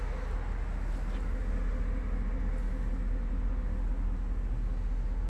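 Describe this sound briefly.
Steady low rumble with a hiss, the sound of a vehicle running.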